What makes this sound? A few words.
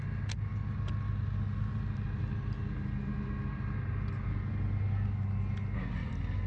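boat motor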